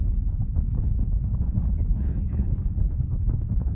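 Wind buffeting the microphone of a camera flying under a parasail: a loud, steady low rumble.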